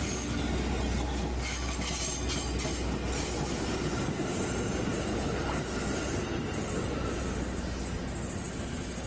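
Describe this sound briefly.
Electric commuter train passing close by, wheels clattering over the rail joints in quick clusters over a heavy low rumble.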